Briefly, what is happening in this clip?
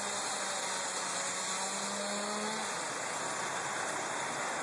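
Fire truck engines running steadily, a constant loud drone without breaks.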